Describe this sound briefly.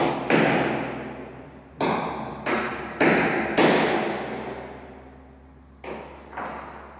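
Sharp, loud knocks with a long ringing echo through bare, tiled, unfurnished rooms.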